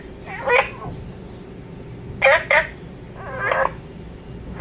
綠屋民宿, 桃米里 Taiwan - Frogs
Frogs chirping, Ecological pool
Zoom H2n MS+XY
Nantou County, Taiwan, 10 June 2015, 12:38